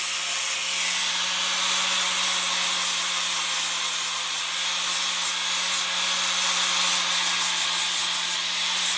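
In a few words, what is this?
angle grinder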